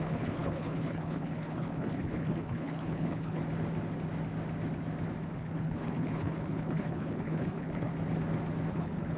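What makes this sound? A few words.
diesel locomotive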